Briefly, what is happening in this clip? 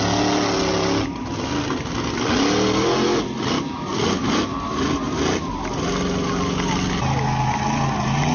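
Monster truck engines revving hard and repeatedly.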